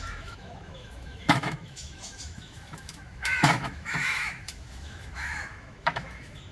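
Sharp clicks and taps of a knife cutting cauliflower florets and dropping them onto a plate. In the middle, a bird calls harshly three times.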